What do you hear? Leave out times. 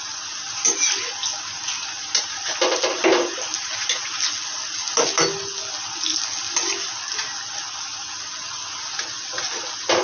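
Banana fritters deep-frying in hot oil in a metal kadai: a steady sizzle.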